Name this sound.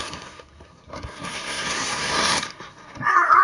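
wrapping paper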